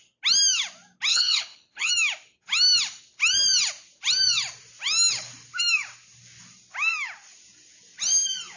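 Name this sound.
kitten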